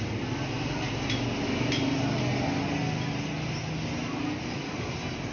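Light clicks and knocks of a ring light being turned and adjusted on its tripod stand, over a steady background hiss.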